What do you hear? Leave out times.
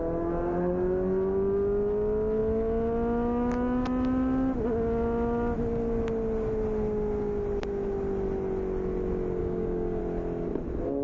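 Motorcycle engine under way at highway speed.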